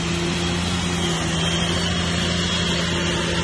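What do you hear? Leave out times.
Heavy diesel engine of a bulldozer running at a steady speed, a constant drone with no revving.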